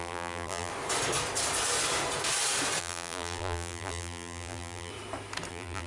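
Kitchen handling noises: a couple of seconds of scraping and rustling, scattered clicks, and a dull thump a little past halfway.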